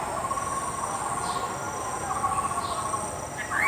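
Crickets and other insects chirping: steady high trills with pulsed chirping underneath, and a brief higher call near the end.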